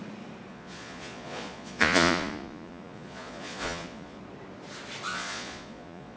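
Karate uniform snapping and swishing, with bare feet on foam mats, as a karateka performs kata techniques. One sharp, loud snap comes about two seconds in, and fainter swishes follow near four and five seconds.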